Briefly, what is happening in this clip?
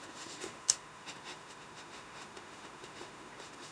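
A pen writing on lined notebook paper: a run of small scratching strokes.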